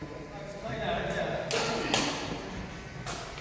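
Three sharp hits in a large sports hall, about two, two and a half and nearly three and a half seconds in, over faint background voices.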